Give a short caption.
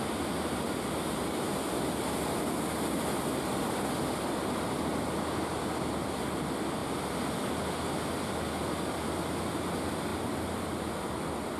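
Sea surf, a steady wash of breaking waves.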